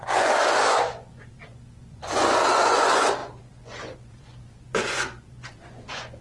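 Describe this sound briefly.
A 3/8-inch square-notch trowel combing thinset mortar into ridges.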